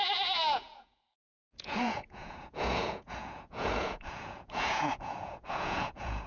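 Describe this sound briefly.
Sheep bleating: four loud bleats in two pairs.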